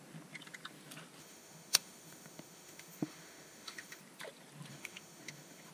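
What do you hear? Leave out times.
Irregular light clicks and ticks from a baitcasting reel being handled.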